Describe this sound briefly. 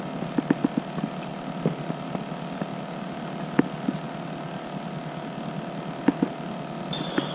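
Light knocks and taps on a plastic sit-on fishing kayak, scattered over a quiet steady background.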